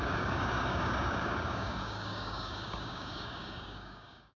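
Fire truck's diesel engine idling close by, a steady low rumble under an even rushing noise. It fades over the last couple of seconds and cuts off abruptly.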